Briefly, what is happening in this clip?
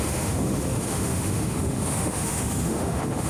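Motorcycle engine running under the rider, its pitch rising and falling with the throttle, with wind buffeting the microphone.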